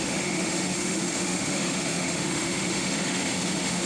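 Steady low drone of jet-aircraft noise, with a constant two-note hum underneath.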